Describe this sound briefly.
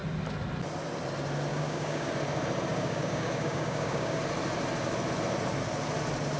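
1971 Ford Bronco's carbureted 302 V8 running at low revs as the truck crawls over slickrock, a steady low drone.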